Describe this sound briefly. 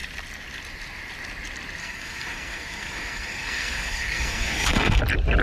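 Sea surf hissing around a water-level action camera, growing steadily louder.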